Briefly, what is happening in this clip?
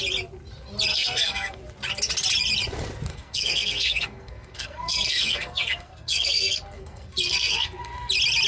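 Budgerigars at a seed feeder.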